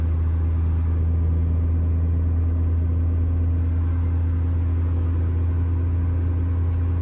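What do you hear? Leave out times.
First-generation Dodge Ram's 5.9-litre Cummins 12-valve inline-six turbo diesel running under way, heard from inside the cab.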